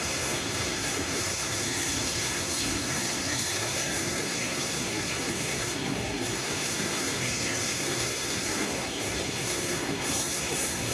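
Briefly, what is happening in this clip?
Steady, loud din of workshop machinery running, with high-pitched whining tones over a noisy rumble.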